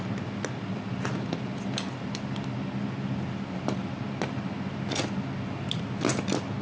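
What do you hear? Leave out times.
Plastic Lego pieces clicking and clattering as they are handled, pressed together and set down on a wooden floor, in irregular sharp clicks with a few quick clusters. A steady low hum runs underneath.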